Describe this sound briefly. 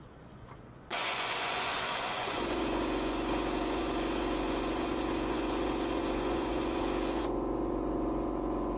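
Stainless steel pipe vibrating under combined sound-and-ultrasonic oscillation.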